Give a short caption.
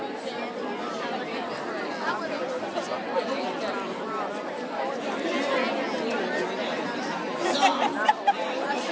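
Large crowd chattering, many voices talking over one another at a steady level.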